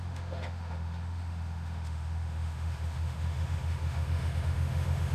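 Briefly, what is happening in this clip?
Vintage Allis-Chalmers tractor's four-cylinder engine running steadily, with occasional sharp metallic clanks.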